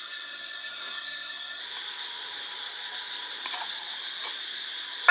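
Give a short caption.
Steady high-pitched trilling of crickets.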